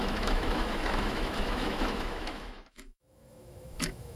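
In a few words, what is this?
clock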